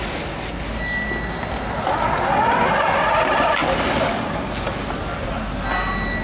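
Radio-controlled 1:7-scale Hummer H1 on an AS-01MT chassis driving over grass, its 600-size electric motor and drivetrain whirring. The whirring swells about two to four seconds in and ends in a sharp click.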